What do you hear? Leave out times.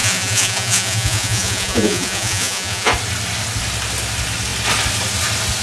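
Pieces of smoked chicken sizzling steadily in a frying pan as they are seared to brown the surface, stirred with a wooden spatula, with a few sharp clicks along the way.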